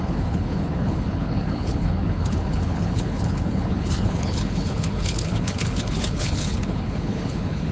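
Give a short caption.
CSX coal train's open-top coal cars rolling steadily past: a continuous rumble of wheels on rail.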